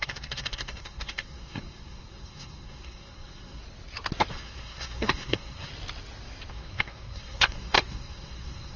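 Hands handling a metal pump barrel and small parts on a workbench: a quick run of fine clicks near the start, then scattered sharper clicks and taps in the second half, over a low steady hum.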